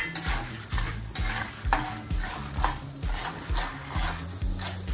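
A flat spatula stirring and scraping dry, unpopped popcorn kernels around a heavy metal kadai in hot oil. The kernels rattle and scrape against the pan in irregular strokes.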